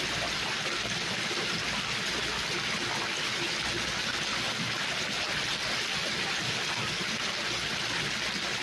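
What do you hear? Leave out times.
Water sheeting down a stone water wall and splashing into a shallow pebble-lined pool: a steady, even hiss of falling and splashing water.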